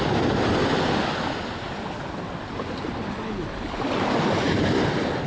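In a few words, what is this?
waves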